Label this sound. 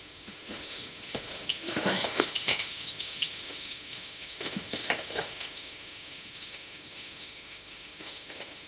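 wood fire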